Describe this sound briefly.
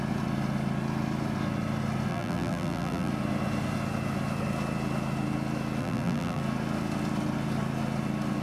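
Garden Way Troy-Bilt lawn tractor's 14 hp Briggs & Stratton Vanguard V-twin running steadily at full throttle while mowing grass.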